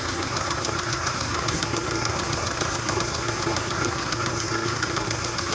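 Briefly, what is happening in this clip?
Car engine idling steadily, heard close up in the engine bay, with an extraneous noise in its running that the owner is trying to track down.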